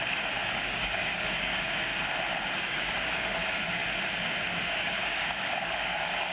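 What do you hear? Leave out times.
Steady rush of wind and road noise from a vehicle driving along a highway at a constant speed, with no distinct engine note.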